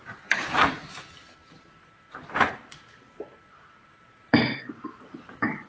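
A handful of brief knocks and bumps over low room tone, the sharpest one about two-thirds of the way through.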